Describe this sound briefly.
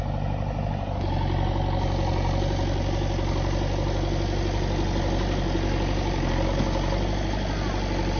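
Diesel engines of a JCB 3DX backhoe loader and a Mahindra tractor running steadily as the backhoe digs soil.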